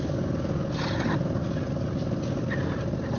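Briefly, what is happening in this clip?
The engines of a drum concrete mixer and a bucket hoist running steadily, with a few sharp knocks and clanks.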